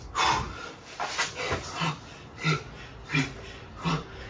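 A man breathing hard from exertion: quick, heavy, partly voiced breaths, one roughly every 0.7 seconds.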